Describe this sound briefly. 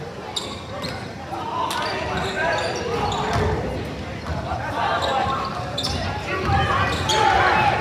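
A basketball being dribbled and bounced on a hardwood gym floor among shouting spectators and players, echoing in a large hall.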